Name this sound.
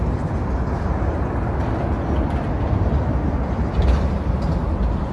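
ambient noise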